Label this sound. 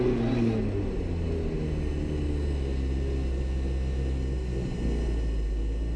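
car engine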